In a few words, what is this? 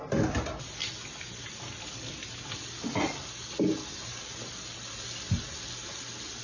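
water tap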